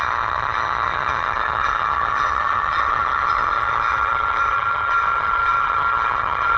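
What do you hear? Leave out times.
Diesel switcher engine sound from the QSI DCC sound decoder in an HO-scale Broadway Limited SW7 model locomotive, played through the model's small speaker as it runs, together with the hum of its motor and wheels on the track. The engine sound runs steadily.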